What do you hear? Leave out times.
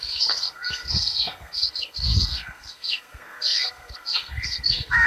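Crows cawing repeatedly, mixed with dense, rapid high chirping from small birds.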